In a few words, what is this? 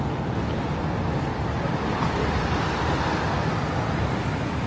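traffic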